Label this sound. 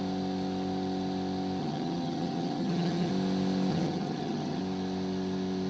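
electrical hum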